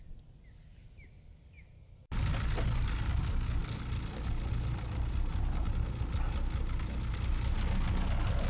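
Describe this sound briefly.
Small boat underway on a river: its motor running, with water rushing past the hull and wind on the microphone.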